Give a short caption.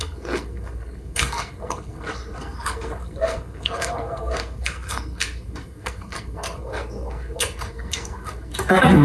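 A person chewing food close to the microphone, with irregular wet, crunchy bites and mouth clicks.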